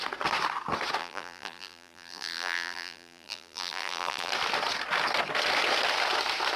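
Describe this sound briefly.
Greaseproof butter paper crinkling and rustling in irregular bursts as bunches of fresh parsley and dill are laid on it and wrapped.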